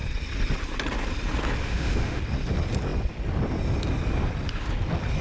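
Mountain bike rolling fast down a dry, rocky dirt trail: wind rushing over the microphone and a steady low rumble of tyres on loose ground, with scattered sharp clicks and rattles from stones and the bike.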